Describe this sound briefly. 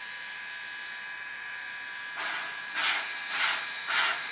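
1907 Baldwin 2-6-0 steam locomotive standing with steam up, giving a steady hiss with a thin whine.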